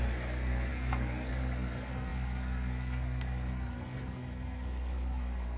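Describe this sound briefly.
Motor vehicles at a flooded ford.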